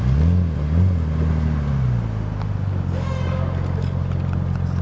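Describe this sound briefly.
Car engine revving.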